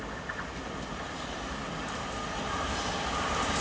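Thameslink Class 700 electric multiple unit approaching along the track, its running noise growing steadily louder as it nears.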